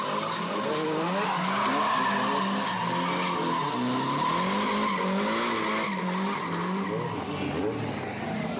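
Drift cars sliding sideways in tandem: engines revving up and down again and again under on-off throttle, with tyres screeching steadily as they spin and smoke on the tarmac.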